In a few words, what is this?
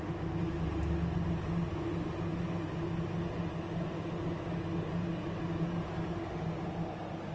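machine hum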